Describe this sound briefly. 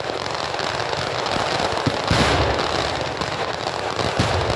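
Kerala temple vedikettu fireworks: a dense, unbroken barrage of firecracker and aerial shell explosions that starts suddenly and keeps up without pause.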